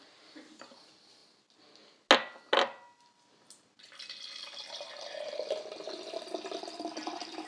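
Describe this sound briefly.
Metal cocktail shaker.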